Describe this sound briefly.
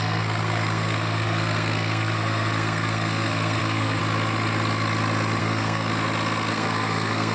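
Massey Ferguson tractor's diesel engine running steadily while hauling a loaded double trolley.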